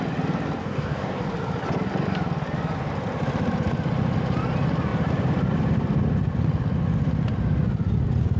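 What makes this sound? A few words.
motorcycle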